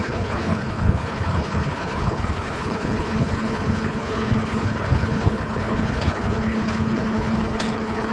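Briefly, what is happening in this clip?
Skip loader lorry's diesel engine running steadily, working the hydraulic lift arms that raise a skip.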